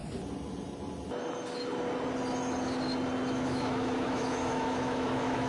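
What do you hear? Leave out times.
Heavy rubber-mixing machinery (a two-roll mill) running with a loud, steady mechanical hum.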